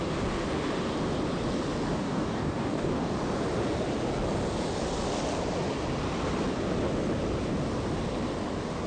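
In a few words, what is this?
wind noise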